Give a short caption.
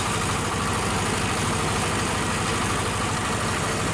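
Władimirec T-25 tractor's two-cylinder air-cooled diesel running steadily as the tractor drives along, heard from the open, cabless driver's seat.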